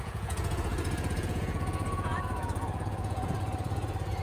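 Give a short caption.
Motorboat engine running steadily, with a fast, even low pulse.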